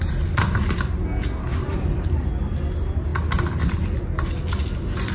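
Boiled eggs and potato pieces being tossed by hand in a stainless steel bowl to coat them with turmeric and salt: scattered light clicks and taps against the metal over a low steady hum.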